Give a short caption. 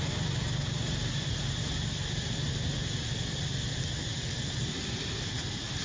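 Steady outdoor ambience: a constant high insect drone.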